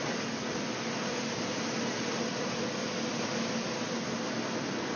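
Combine harvesters running with their unloading augers on, grain pouring from the spouts into a truck trailer in a steady rushing hiss over an even engine hum.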